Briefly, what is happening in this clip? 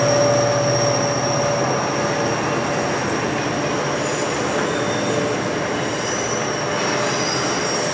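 A long diesel-hauled freight train of NR- and G-class locomotives and container wagons rolling past on a curve.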